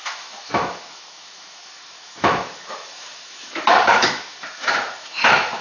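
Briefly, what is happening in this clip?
A handful of separate knocks and clunks from a Procar bucket seat and its metal seat brackets being set down and shifted into place on the car's floor brackets for a test fit.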